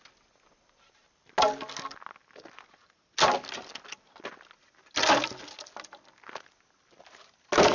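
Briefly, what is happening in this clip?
Foil freeze-dried meal pouch handled up close: faint rustling.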